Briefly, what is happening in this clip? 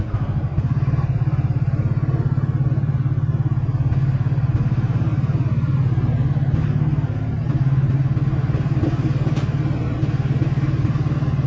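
Small motorcycle engine running steadily at an even road speed as it is ridden along.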